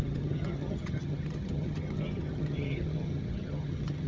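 Steady low rumble inside a jet airliner's cabin in flight, with faint voices of other passengers murmuring over it.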